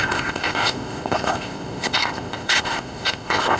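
Metal parts clinking and knocking as a Porsche spring plate and torsion bar are handled and fitted against the rear torsion tube: a string of sharp irregular clanks, the loudest a little past two and a half seconds in.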